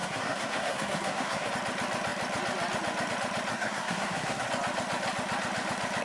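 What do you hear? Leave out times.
Diesel engine running steadily at a constant speed with an even, rapid beat, driving the pump that jets water down the borehole for well drilling.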